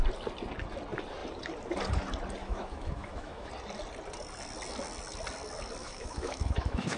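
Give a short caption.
Seawater lapping and trickling among concrete tetrapods and rocks at the water's edge.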